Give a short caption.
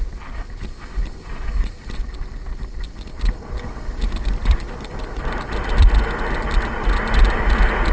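Mountain bike ridden along a dry dirt trail, heard from the rider's camera.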